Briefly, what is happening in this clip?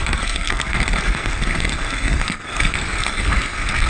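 Merikan missile sled hissing and scraping over packed snow as it slides at speed, with wind rumbling on the microphone.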